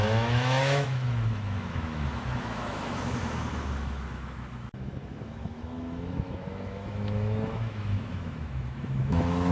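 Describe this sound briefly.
Mazda MX-5 Miata's 1.8-litre four-cylinder engine revving up as the car drives by.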